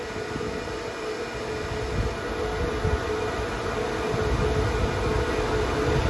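CNC electric servo turret punch press running: a steady mid-pitched hum over an uneven low rumble, growing louder about halfway through.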